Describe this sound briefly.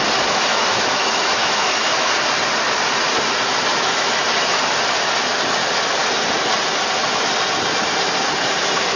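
Kubota DR575 five-row rice combine harvester running under load as it cuts and threshes standing rice.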